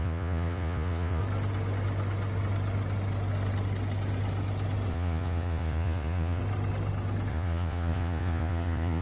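Reinforce P-990 multicrop thresher running steadily while threshing mustard, driven by a Massey Ferguson diesel tractor working under load. The result is a loud, even machine drone with a strong low hum that does not change.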